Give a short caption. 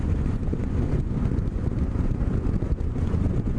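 Yamaha XT 660 Z Ténéré's single-cylinder engine running steadily while riding, under a heavy low rumble of wind and road noise on the microphone; the engine's pitch rises and falls a little.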